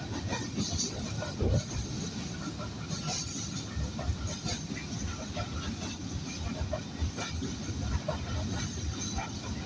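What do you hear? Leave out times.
Goods train wagons rolling past on the rails.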